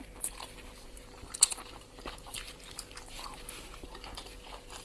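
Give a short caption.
Close-up chewing of boiled dumplings, with crisp crunching bites into a raw green onion stalk.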